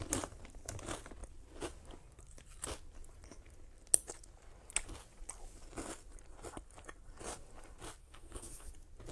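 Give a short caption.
Potato and tortilla chips crunching as they are bitten and chewed, one crisp crunch after another.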